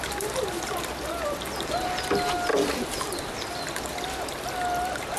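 5½-week-old Belgian Malinois puppies giving short, thin whines and squeaks as they tussle over balls, with two sharp knocks about halfway through and high bird chirps in the background.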